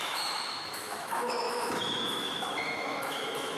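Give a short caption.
Table tennis balls being struck by rackets and bouncing on the tables during rallies: short, sharp ringing pings, sometimes in quick back-and-forth runs, with pauses between points.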